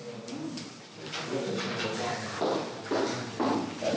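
Indistinct murmuring voices in a classroom, with three sharp bumps in the second half as the hidden phone is handled.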